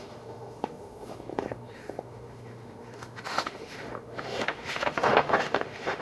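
Picture book being handled and its pages turned: faint paper rustling and crinkling, with a few small clicks at first and busier rustling in the second half.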